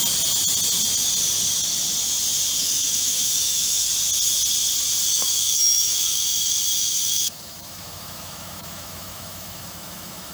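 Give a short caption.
GWR High Speed Train's Mk3 coaches rolling past on steel wheels with a steady high-pitched wheel squeal over the rumble of the train.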